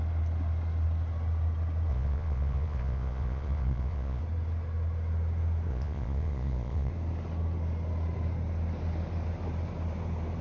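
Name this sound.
truck engine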